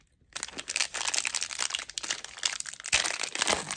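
Plastic wrapper of a baseball trading card hanger pack crinkling as it is handled and torn open, a dense, crackly rustle starting about half a second in and running on.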